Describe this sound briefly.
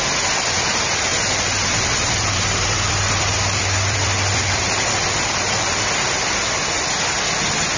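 Steady heavy rain, an even unbroken hiss.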